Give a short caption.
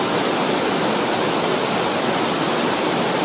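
Waterfalls and a cascading mountain stream rushing over boulders: a steady, unbroken wash of water noise, fullest in the low-middle range.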